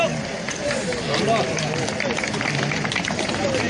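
Men's voices outdoors: one loud, drawn-out call right at the start, then several voices talking and calling over one another, with scattered light clicks.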